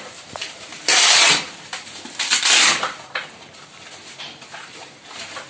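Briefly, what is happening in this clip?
A cloth blood pressure cuff being handled and wrapped around an arm.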